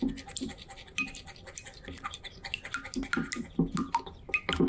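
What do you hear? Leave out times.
Raw eggs being beaten with a wooden utensil in a ceramic bowl: quick, irregular clacks and scrapes of wood on the bowl with wet slapping of the egg.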